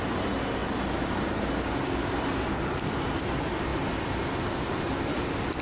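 Airport people-mover train running along its guideway, heard from inside the car: a steady running noise with a faint high whine.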